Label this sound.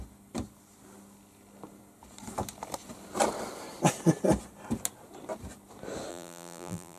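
cardboard box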